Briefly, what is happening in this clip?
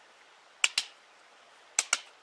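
Mallet striking a chisel cutting into a live tree trunk.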